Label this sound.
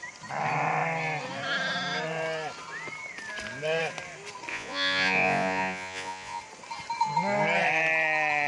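sheep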